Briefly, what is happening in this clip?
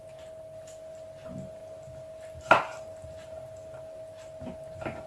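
Kitchen knife slicing a courgette on a wooden chopping board: a few separate knocks of the blade on the board.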